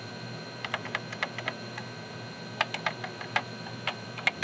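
Keys being typed on a Commodore 64 keyboard: a run of irregular key clicks, with a louder, duller knock just before the end.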